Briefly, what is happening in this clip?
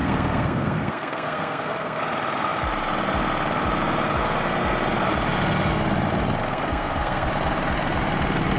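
Two-wheel walking tractor's single-cylinder diesel engine thudding rapidly and steadily under load, pulling a loaded rice trailer through deep mud.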